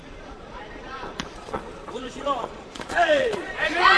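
Scattered shouts and calls from spectators and corners around a kickboxing ring, growing louder and denser near the end, with one sharp knock about one and a half seconds in.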